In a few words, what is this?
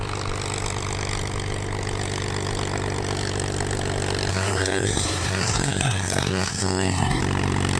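propeller aircraft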